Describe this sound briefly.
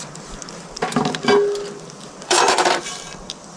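Fat crackling and spitting faintly in a cast iron frying pan over a wood stove.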